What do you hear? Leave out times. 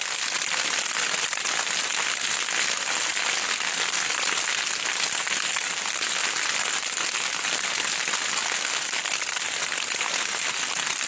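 Graupel falling thickly onto pond water, dead reeds and ground.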